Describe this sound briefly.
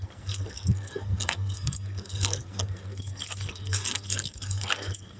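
Footsteps walking over soft dry beach sand: a continuous run of small irregular scuffs and crunches, over a steady low hum.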